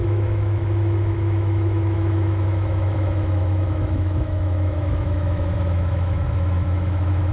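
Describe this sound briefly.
Motor vehicle running steadily under way.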